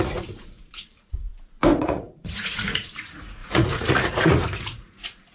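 Dirty water being scooped by hand and with a plastic cup from the bottom of a washing machine's outer bowl and poured into a stainless steel sink, in several splashing bursts.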